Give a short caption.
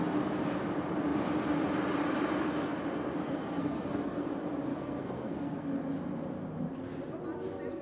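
Kyiv metro train running past at close range: a steady whine that sinks slightly in pitch over a rumble, with scattered clacks from the wheels over rail joints.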